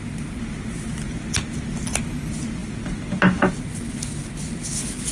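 Scissors snipping the yarn tail after fastening off crochet: a few short, sharp snips, the last two close together about three seconds in.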